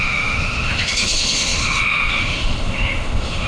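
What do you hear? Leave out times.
Frogs calling in a chorus.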